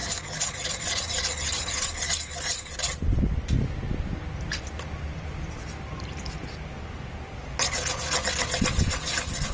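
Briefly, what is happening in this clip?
Steel kitchen knife blade rubbed rapidly back and forth on a wet sharpening stone, a steady rasping grind.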